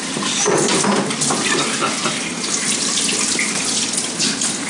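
Cooled beer wort running steadily from a brew kettle's valve through a plastic hose into a glass carboy, pouring into the sanitizer foam inside. Two brief knocks come about a second in.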